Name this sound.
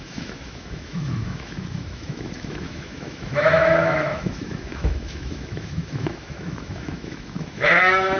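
sheep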